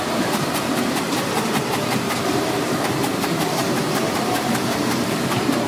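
Chef's knife rapidly chopping fresh dill on a plastic cutting board: quick, even knife strikes, about four to five a second, over a steady background hum.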